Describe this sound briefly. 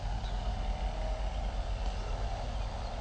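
Steady rush of river water with a low rumble, and many short bird calls scattered throughout.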